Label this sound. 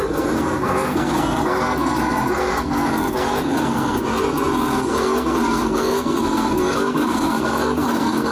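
truck engine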